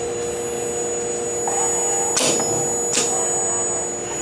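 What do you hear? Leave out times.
Fanuc LR Mate robot arm running: a steady machine hum made of two held tones, broken by about seven sharp clicks at irregular intervals.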